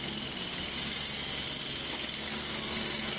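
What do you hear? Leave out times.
A steady machine drone, even in level, with a low hum and a higher whine; it sounds like a small motor or engine running.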